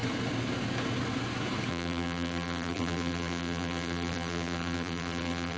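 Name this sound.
cooking pot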